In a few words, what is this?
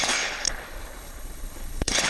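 gunshot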